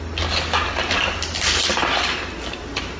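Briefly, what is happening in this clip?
Eating sounds: shellfish shells crackling as they are peeled by hand.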